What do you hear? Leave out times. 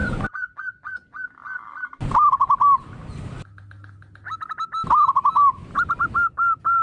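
Female zebra dove cooing: runs of short, rapidly repeated coo notes.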